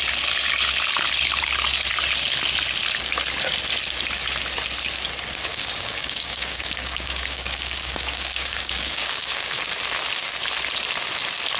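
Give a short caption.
Chicken pieces deep-frying in hot oil in a kadai, a steady, dense sizzle full of fine crackles.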